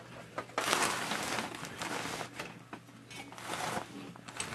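Handling noise: irregular rustling and small clicks as the camera is moved around, over a faint steady low hum.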